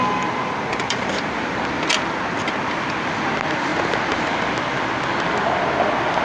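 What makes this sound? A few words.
vehicle horn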